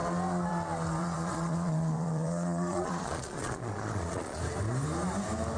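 Car engine held at high revs for about three seconds, then a crash and scrape as the stunt car tips off a ramp and rolls onto its roof. An engine revs up again near the end.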